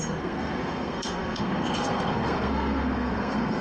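Steel bolts clicking against the aluminium clutch cover of a Honda CD 70 engine as they are set into their holes by hand: a few short metallic clicks, the loudest about a second in, over a steady background hiss.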